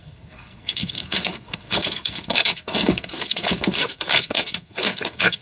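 A hen scratching and scrabbling at a cardboard box: rapid scratchy strokes, about five a second, starting about a second in and stopping just before the end. She is scratching out a nest, perhaps getting ready to lay.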